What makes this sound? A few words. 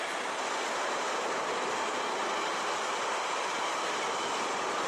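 freight train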